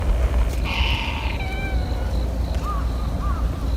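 A cat meows once, briefly, about a second in, followed later by a few short, faint chirping calls.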